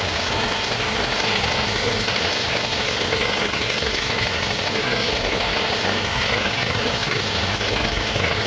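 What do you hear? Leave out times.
Several old farm tractor engines running steadily as the tractors are driven slowly close by.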